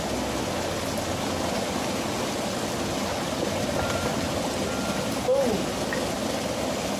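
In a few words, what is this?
creek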